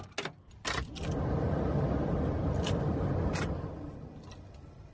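Pickup truck door handle clicks twice and the door latch knocks, followed by a steady low rumble in the cab that fades away after about three seconds, with a couple of light clicks in it.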